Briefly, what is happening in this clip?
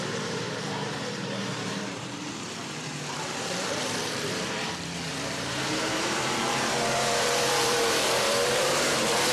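Several full-size demolition derby cars' engines running and revving together, their pitch rising and falling constantly.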